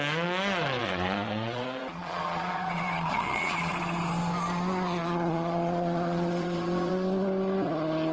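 Competition car engines at a speed event. First an engine revving up and down hard as the car slides with the tyres skidding; then, after a cut, an engine held at high, steady revs, its pitch creeping slowly higher as the car comes up and goes past.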